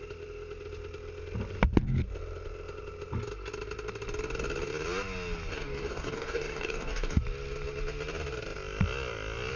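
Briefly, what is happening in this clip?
Honda TRX250R quad's two-stroke single-cylinder engine running at low revs.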